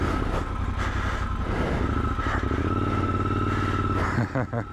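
Triumph Scrambler 1200 XE's parallel-twin engine revving under load as the bike is ridden in mud, the revs rising about three seconds in; the bike can't move because the traction control keeps cutting in, which the rider says is killing him.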